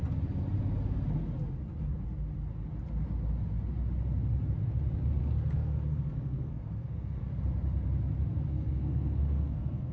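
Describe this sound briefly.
Steady low rumble of a Scania 113 truck's diesel engine and tyres on the road, heard from inside the cab while cruising, swelling a little now and then.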